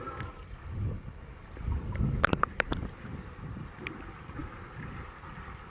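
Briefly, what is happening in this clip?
Muffled sloshing and rumbling of water heard through an underwater camera's microphone as a swimmer swims front crawl, coming in uneven surges.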